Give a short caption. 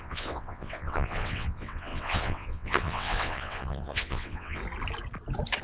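Oars of an inflatable rowing boat dipping and splashing, with irregular short knocks and water washing against the boat.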